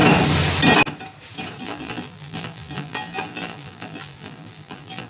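Metal spatula scraping and clicking against a steel kadai as chicken and diced vegetables are stirred while they fry. A loud hiss fills about the first second and cuts off suddenly; after that come light, irregular scrapes and clinks.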